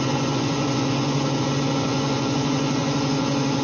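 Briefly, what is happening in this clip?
Lathe spindle running steadily with a high whine while a turning tool cuts down a steel milling-cutter shank, throwing long stringy chips.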